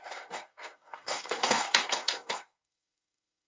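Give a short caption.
An African grey parrot playing with toy coins on a hard countertop, picking them up and dropping them in and around a plastic cash tray: irregular bursts of clinking and clattering with short silent gaps between.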